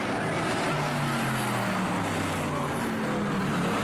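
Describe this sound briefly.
Hobby stock race cars' V8 engines running hard in a pack on a short oval. Several engine notes overlap and fall in pitch a few times as the cars go by and back off for the turns.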